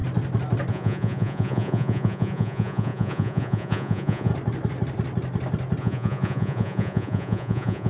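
Vintage tractor's engine running with an even, pulsing beat while the tractor drives slowly.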